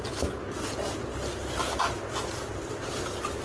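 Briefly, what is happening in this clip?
A cardboard box being handled and opened.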